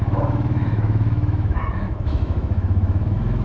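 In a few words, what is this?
motorcycle engine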